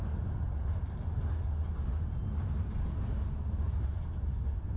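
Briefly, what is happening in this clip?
Freight cars of a CN manifest train rolling past close by, mostly covered hoppers and bulkhead flatcars: a steady rumble of steel wheels on the rail that holds even throughout.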